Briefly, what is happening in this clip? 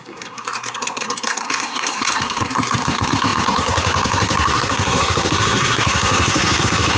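Single-cylinder diesel engine of a shallow-machine water pump starting up.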